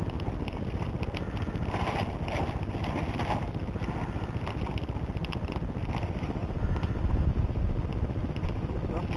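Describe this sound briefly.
Wood campfire burning, with scattered sharp crackles and pops over a steady low rushing noise.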